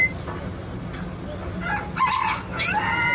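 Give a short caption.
Alexandrine parakeet calling.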